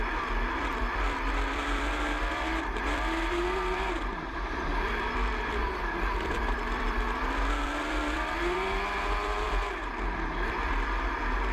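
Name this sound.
race car engine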